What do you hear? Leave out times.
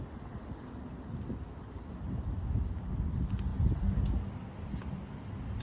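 Wind buffeting the phone's microphone outdoors: a low, gusty rumble that swells and fades, with a few faint ticks.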